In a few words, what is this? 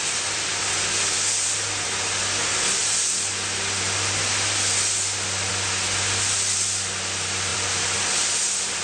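water spray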